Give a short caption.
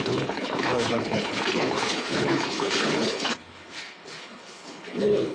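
Metal wire cage cart full of piglets rattling and clattering as it is wheeled over concrete and ground.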